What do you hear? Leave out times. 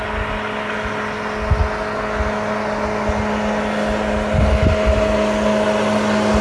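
1982 Evinrude 15 hp two-stroke twin outboard motor running at a steady speed, growing louder as the boat approaches.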